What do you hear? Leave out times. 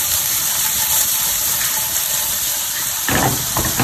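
Chicken strips and carrot sticks sizzling steadily in a hot non-stick frying pan, turned over and over with a silicone spatula that scrapes and taps against the pan.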